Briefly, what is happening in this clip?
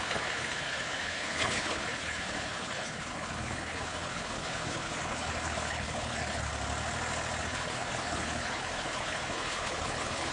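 Komatsu mini excavator's diesel engine running steadily as the machine tracks and swings its boom.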